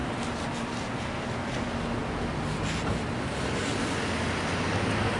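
Steady outdoor traffic noise with a low engine hum from vehicles on the street.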